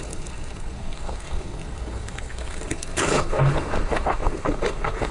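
Close-up mouth sounds of chewing monkfish from a spicy seafood stew: faint wet clicks at first, a short sucking slurp about two and a half seconds in, then quick wet smacking chews.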